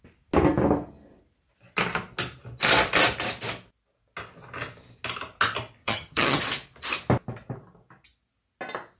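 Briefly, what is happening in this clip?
Steel mirror-bracket tubes, mounting plates and small hardware handled and set down on a wooden workbench: irregular clanks, knocks and rattles with short pauses between them.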